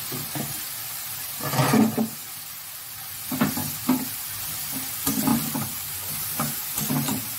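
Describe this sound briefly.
Shredded cabbage frying in hot oil in a metal kadai with a faint steady sizzle, while a wooden spatula stirs it, giving irregular soft scrapes and knocks against the pan.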